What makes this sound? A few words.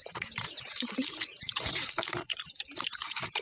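chewing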